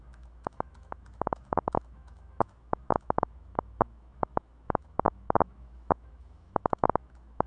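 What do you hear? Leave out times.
Action potentials of a single neuron played through the recording software's audio monitor.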